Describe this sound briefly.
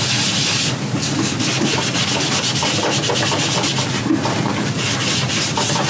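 A sponge loaded with ink is rubbed back and forth over cardstock-weight designer paper, inking it. It makes a soft, steady scrubbing of quick, repeated strokes.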